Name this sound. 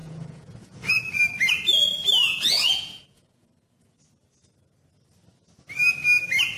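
magpie-robin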